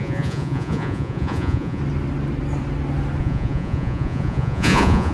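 Otis hydraulic elevator's doors sliding shut, ending in a loud bump about four and a half seconds in, over a steady low hum.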